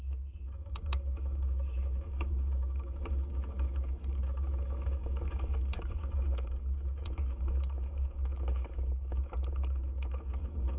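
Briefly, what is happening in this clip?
Heavy, steady low rumble of a vehicle ride picked up by a mounted action camera, with many sharp clicks and rattles throughout.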